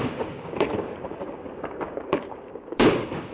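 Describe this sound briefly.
A 36-shot, 1.2-inch fireworks cake firing its aerial shells in steady succession.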